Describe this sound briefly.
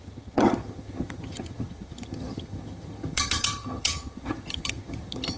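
Metal hand tools clicking and clinking as they are handled on a desk, some clicks ringing briefly.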